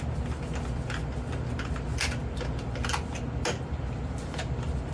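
Irregular small clicks and ticks of a screwdriver working screws into the tail of a foam RC jet, with two sharper clicks about two and three and a half seconds in, over a steady low hum.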